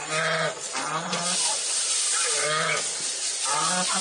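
Pigs grunting: a series of about five short, pitched grunts.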